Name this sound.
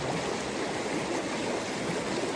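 creek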